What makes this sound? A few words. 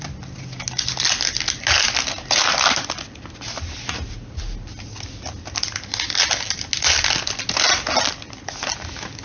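foil wrapper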